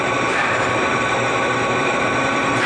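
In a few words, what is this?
factory machinery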